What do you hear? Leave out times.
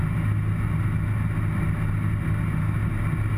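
Light aircraft engine and propeller running steadily in cruise, with wind noise over the airframe.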